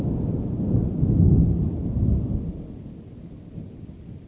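Low rolling thunder rumble, swelling about one and a half seconds in, then fading away.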